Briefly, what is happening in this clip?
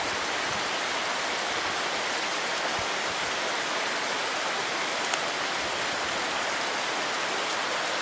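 A shallow river running steadily over rocks, an even rush of water.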